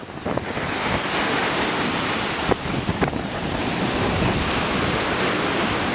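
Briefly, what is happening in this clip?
Surf breaking and washing up a sandy beach.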